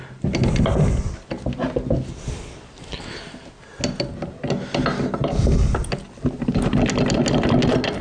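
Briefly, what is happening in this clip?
Irregular metallic clicks and clacks of a 1995 Honda XR250R's transmission shafts and gears being worked into the crankcase half, the gear teeth meshing and the shafts seating into their bearings.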